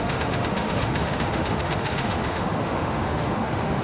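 Rapid fine ticking and rustling of 1 mm micro pellets scooped by hand from a plastic bag and dropped into a PVA bag, easing off about two and a half seconds in.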